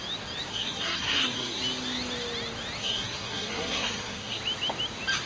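Birds calling outdoors: a run of short, rising chirps about three a second, with a louder call about half a second in and another near the end. Under them, a faint low drone shifts up and down in pitch, the distant electric model plane's motor changing throttle.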